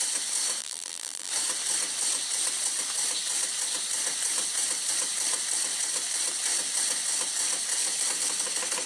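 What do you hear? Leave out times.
1971 Bio-Fiz educational model steam engine running at a steady speed.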